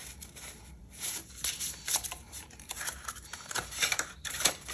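Paper dollar bills rustling and flicking as they are handled and counted by hand, with light rustles of a paper envelope in a ring binder: a run of faint, irregular crisp rustles.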